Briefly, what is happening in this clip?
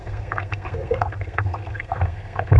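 Water splashing and lapping around a longboard as the surfer paddles.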